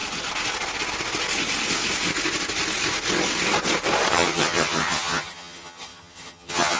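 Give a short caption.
Kitchen sponge scrubbing soapy stainless steel and tiles: long stretches of steady rubbing, broken by short pauses.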